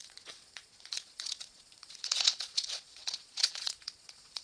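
A sweet wrapper crinkling and crackling as it is twisted and pulled between the fingers, in irregular bursts with louder clusters around the middle. The wrapper is hard to open and does not tear open.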